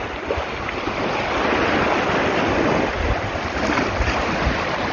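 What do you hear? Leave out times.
Small lake waves washing against a rocky shoreline.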